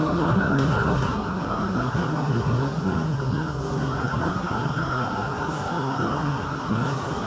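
R62A subway car running through a tunnel, heard from inside the car: a steady rumble of wheels on rail, with a few faint clicks, growing gradually quieter.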